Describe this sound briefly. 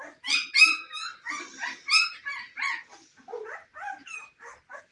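Young Cane Corso puppies crying, with many short high-pitched calls overlapping one another.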